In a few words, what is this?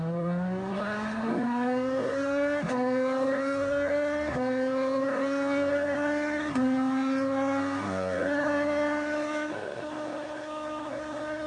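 motorcycle engine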